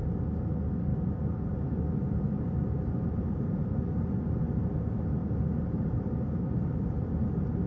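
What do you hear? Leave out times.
Airbus A320 jet engines heard from inside the cabin during the climb after takeoff: a steady low drone and rumble, with a few faint steady tones above it.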